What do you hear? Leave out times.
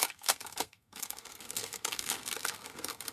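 Small clear plastic packet crinkling and rustling in quick irregular crackles as it is handled open and the flat paper stickers inside are pulled out.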